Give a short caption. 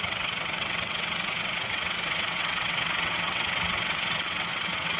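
Two diesel-electric locomotives in double traction hauling a parcel train, their engines running and growing steadily louder as the train approaches.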